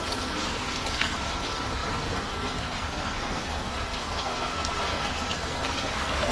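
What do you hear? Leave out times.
Shallow river water trickling along a concrete drainage canal, a steady wash.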